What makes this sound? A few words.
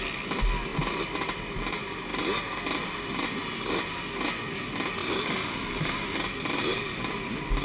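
motorcycle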